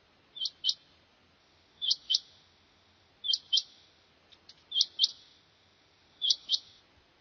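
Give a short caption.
Quail (batair) calling.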